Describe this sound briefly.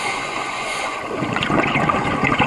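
Scuba diver breathing through a regulator, recorded underwater.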